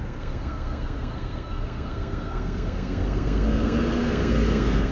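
A motor vehicle passing close by: a low engine rumble that swells over the last couple of seconds, with a steady hum at its loudest, then drops away suddenly near the end.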